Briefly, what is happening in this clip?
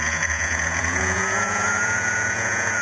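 Quadcopter's electric motors and propellers whining, heard from the camera on board.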